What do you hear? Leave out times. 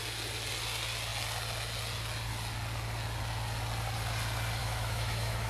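Fire hose nozzle spraying a stream of foam solution with a steady loud hiss, over the steady low drone of an engine running.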